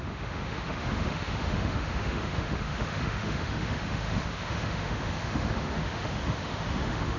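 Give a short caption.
Wind buffeting the microphone of a phone carried on a moving motorcycle, over engine and road traffic noise.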